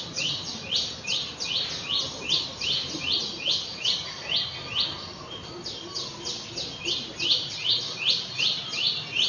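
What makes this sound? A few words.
bird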